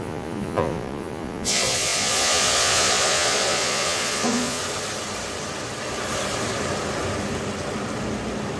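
Watery white mustard-seed paste poured into hot oil in a pan: a sudden loud sizzle breaks out about one and a half seconds in, then slowly dies down as the liquid settles in the oil.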